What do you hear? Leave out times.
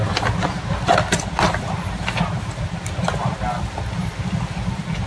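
Plastic spoon tapping and scraping against a stainless steel mixing bowl as coleslaw is scooped out and dropped onto a sandwich.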